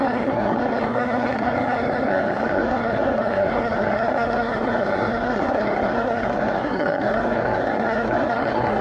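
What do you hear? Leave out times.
Open-cockpit race boat's inboard engine running steadily under way, heard from on board, holding one even pitch throughout.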